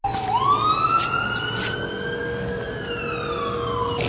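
Emergency vehicle siren wailing: after a moment of silence its pitch climbs slowly for about two seconds, then falls away, over steady traffic noise.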